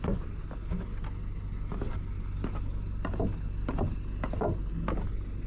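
Footsteps going down a set of wooden stairs: a string of irregular thuds on the wooden treads, roughly one or two a second.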